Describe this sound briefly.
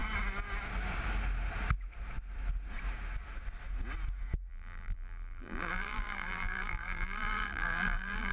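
Kawasaki KX85 single-cylinder two-stroke dirt bike engine revving hard under way. The pitch climbs again and again as the bike accelerates through the gears, and it dips briefly several times as the throttle is shut off.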